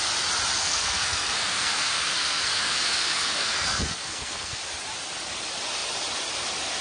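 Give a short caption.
Waterfall pouring down a cliff into a pool: a steady rush of falling water.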